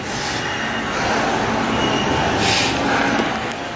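Steady room noise in a gym with two short, sharp hissing breaths, about a third of a second in and near the three-second mark, from a man straining through dead-hang chin-ups.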